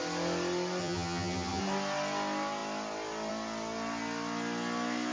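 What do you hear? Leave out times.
Honda B18B1 four-cylinder engine with a B16 VTEC head, in a 1992 Civic, running under load on a chassis dyno with the front wheels driving the roller.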